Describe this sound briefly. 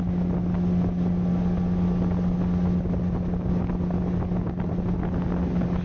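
Outboard motor on a small boat running steadily under way at one even pitch, with wind on the microphone.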